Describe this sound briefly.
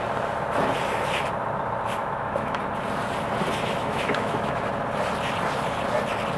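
Fire apparatus engine and pump running steadily at speed, with the rushing of a hose stream on a burning car and faint voices under it.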